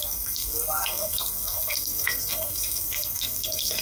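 Vegetable fritters deep-frying in a pan of hot oil: a steady sizzling hiss with frequent small crackling pops.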